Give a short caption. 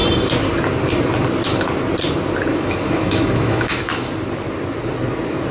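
Small fired-clay pots being broken by hand and crunched: a string of sharp, irregular snaps and cracks as pieces of baked clay break off, over a steady background hiss.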